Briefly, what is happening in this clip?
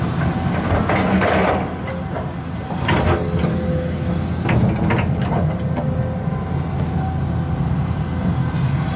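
Caterpillar 320D2 tracked excavator at work: the diesel engine runs steadily while the bucket digs and drags soil, with brief whines and several sharp metal clanks from the bucket and linkage.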